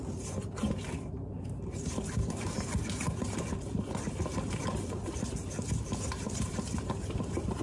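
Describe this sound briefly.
A utensil stirring and scraping wet cookie batter of creamed butter, sugar and egg by hand in a stainless steel mixing bowl, with small irregular ticks against the metal.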